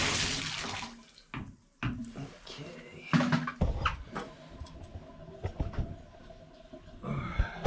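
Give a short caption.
Water running steadily from a bathtub spout into the tub, as a single-handle Moen valve with a freshly fitted 1225B cartridge is tested.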